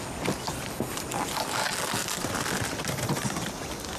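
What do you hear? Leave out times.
Footsteps on dry dirt with scattered light knocks and rustling as a man is carried on a bamboo-pole stretcher with bedding.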